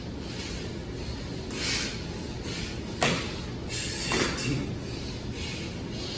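A person doing burpees on a hard floor: short, sudden thuds of hands and feet landing, and huffs of hard breathing, the loudest about two and a half seconds in and again a second later, over steady background noise.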